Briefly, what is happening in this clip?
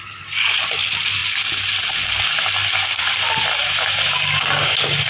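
Somas pastry deep-frying in hot oil in a pan.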